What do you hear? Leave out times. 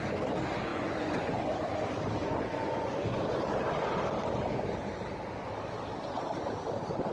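Road traffic passing close by: cars and lorries going by one after another, each swelling and fading, with tyre hiss off a wet road surface in the first part. The sound breaks off abruptly a few times where one clip cuts to the next.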